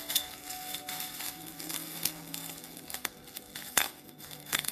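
Bubble wrap crinkling and rustling as it is unwrapped by hand, with irregular sharp crackles scattered through.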